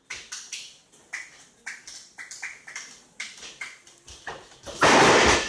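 A quick run of sharp cracks, about three or four a second, then near the end a loud rush of noise lasting almost a second.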